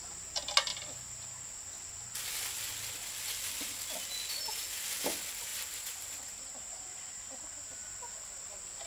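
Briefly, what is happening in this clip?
Chickens clucking, with scattered short high bird chirps and a steady high-pitched tone.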